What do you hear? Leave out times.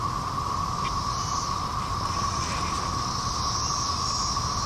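Outdoor insect chorus.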